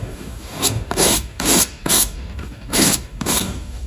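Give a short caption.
Small metal spatula scraping leather filler across a cracked vinyl seat.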